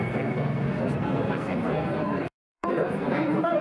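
Crowd chatter: many people talking over each other at once, broken by a sudden silent gap of about a third of a second a little past halfway.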